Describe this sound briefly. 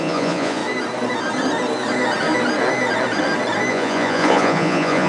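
FDM 3D printer running, its stepper motors whining and buzzing in shifting pitches as the print head moves to lay down the first layer of a gear bearing.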